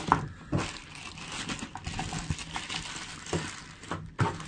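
Clear plastic packaging bag crinkling and rustling as it is handled, with a sharp crackle about a third of a second in.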